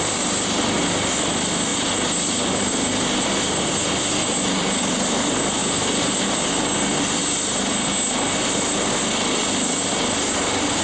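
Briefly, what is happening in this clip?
AgustaWestland AW139 helicopter running on the ground with its main rotor turning, its twin turboshaft engines giving a steady high whine over the rotor noise.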